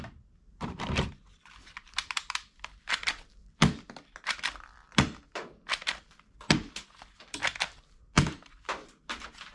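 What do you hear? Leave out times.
Plastic toy guns being handled and set down among others in a box.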